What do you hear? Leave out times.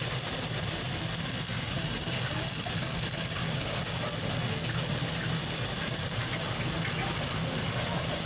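Breaded wagyu beef cutlet slices sizzling steadily in oil on a hot iron plate, over a steady low hum.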